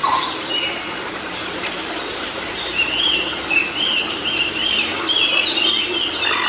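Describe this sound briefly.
Tropical forest ambience: a dense, steady background hiss of the forest.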